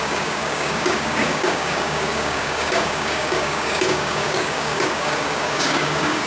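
Whiteboard being wiped clean by hand: a few light, irregular knocks and taps as the board and eraser are pressed and moved, with a soft rubbing stroke near the end, over a steady background hiss.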